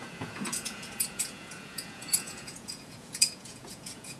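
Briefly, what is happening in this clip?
Scattered clicks, taps and knocks of hands working the plastic cowl air-intake grille and its clips loose.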